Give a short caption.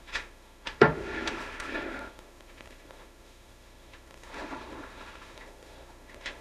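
Intermittent knocks and thumps of kitchen work at a large steaming pot of soy milk, with liquid being poured and sloshed.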